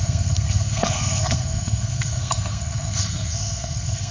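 Outdoor background sound: a steady low rumble and a steady thin high-pitched hiss, with scattered faint clicks and one sharper click about half a second in.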